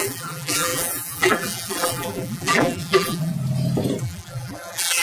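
A spatula stirring and scraping chicken pieces and ginger-garlic paste in hot oil in an aluminium pressure cooker, with a few sharp knocks against the pot, over a faint sizzle of frying. Near the end a louder steady hiss comes in.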